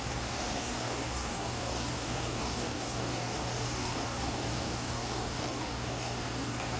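Raw bacon strips sizzling in a frying pan: a steady hiss with a few faint pops, over a low steady hum.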